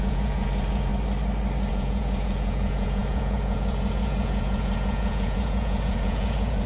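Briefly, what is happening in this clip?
Orange Taiwan Railway diesel locomotive running light, its engine running at a steady low speed with an even, low drone as it creeps past.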